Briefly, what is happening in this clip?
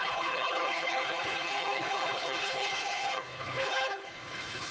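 Diesel freight locomotive's multi-chime air horn blowing long blasts over the rumble of the train.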